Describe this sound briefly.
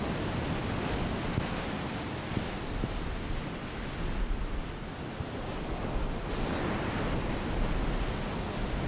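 Gale-driven waves crashing and washing onto a pebble beach, with strong wind rumbling on the microphone.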